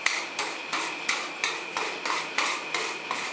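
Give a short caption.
Metal spatula scraping back and forth over a thin layer of freezing ice cream on a steel cold plate, spreading and working it for rolled ice cream.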